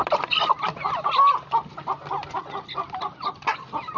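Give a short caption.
Chickens clucking and chirping while they feed, with many quick, irregular taps of beaks pecking feed from a wooden trough.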